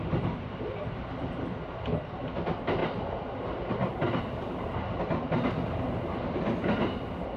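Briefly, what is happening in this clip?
Train running on the line, heard from inside the carriage: a steady rumble with wheels clicking over the rail joints again and again.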